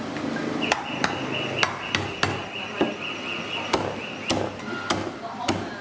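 Cleaver chopping a snake body into pieces on a thick wooden chopping block: about ten sharp chops at an uneven pace.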